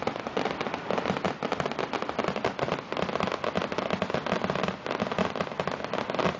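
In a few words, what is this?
fireworks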